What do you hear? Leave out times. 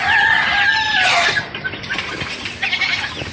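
A brood of young chicks peeping continuously in many short, high, falling chirps.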